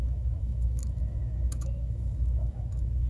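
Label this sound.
spudger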